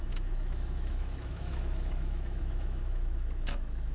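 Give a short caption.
A car driving down a wet, slippery dirt slope: a steady low rumble of engine and tyres, with a few sharp knocks scattered through it.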